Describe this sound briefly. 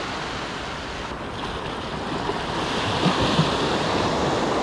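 Small waves breaking and washing up a sandy beach, the surf rising and falling with each wave, with wind buffeting the microphone.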